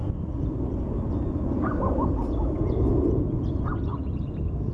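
Low, steady rumble of a twin-engine jet airliner climbing away overhead. Over it, birds chirp several times, most around one and a half to four and a half seconds in.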